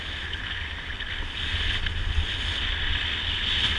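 Wind rumbling on a helmet or body camera's microphone, with the hiss of skis sliding over groomed snow as the skier glides downhill. Both grow louder about halfway through as speed builds.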